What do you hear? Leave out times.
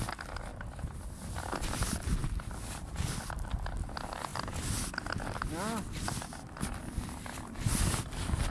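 Muffled handling noise from a covered phone microphone: repeated rustles and knocks of fabric rubbing against it.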